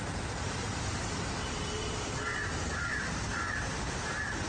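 A crow cawing four times in quick succession, about half a second apart, starting about halfway through, over a steady low rumble.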